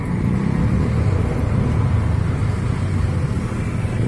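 Road traffic on a multi-lane city street: cars passing, a steady low noise.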